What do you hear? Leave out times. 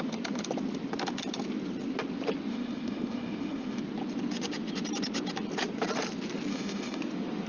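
Scattered clicks, scrapes and rubs of a plastic waste pipe and its fittings being handled and worked on at a workbench, with short spells of scraping and single sharp knocks.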